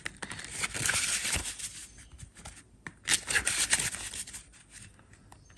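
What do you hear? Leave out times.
A tarot deck being shuffled by hand, overhand style: packets of cards sliding and flicking against each other in repeated spells of rustling, with short pauses between.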